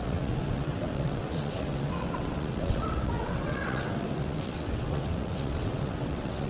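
Steady outdoor background noise: a low rumble under a constant high hiss, with faint, distant wavering calls about halfway through.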